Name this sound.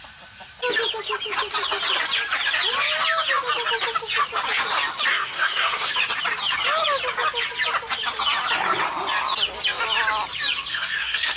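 chicken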